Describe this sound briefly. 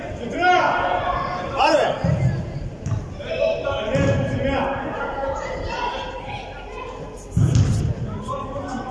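Shouting voices echoing around a large indoor sports hall during a youth football match, with several dull thuds of the ball being kicked.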